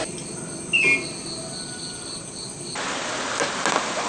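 Insects trilling steadily in a high, pulsing drone, with a short falling bird-like chirp about a second in. The trill cuts off suddenly about three seconds in, followed by two sharp clicks near the end.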